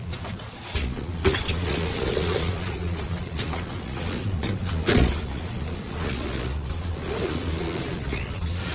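Cardboard box and padded fabric bag scraping and rustling as the bag is worked out of the box, with one sharp knock about four and a half seconds in.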